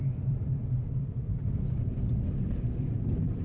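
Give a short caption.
Steady low rumble of a car driving, with no change in level throughout.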